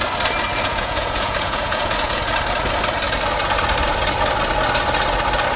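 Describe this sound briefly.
Antique John Deere two-cylinder tractor engine running steadily as the tractor is driven slowly down off a flatbed trailer's ramps.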